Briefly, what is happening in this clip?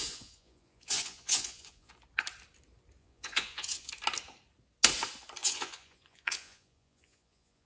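Ratchet on a 13/16 spark-plug socket clicking in short runs with pauses between, as spark plugs are broken loose from an outboard's cylinder heads.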